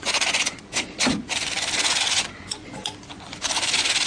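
Thin wooden wedge being hand-sanded with a piece of abrasive paper: quick rasping rubbing strokes in three bouts, a short one at the start, a longer one of about a second in the middle, and another near the end.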